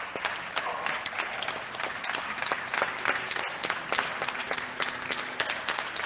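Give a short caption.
Audience applause: many hands clapping densely and steadily.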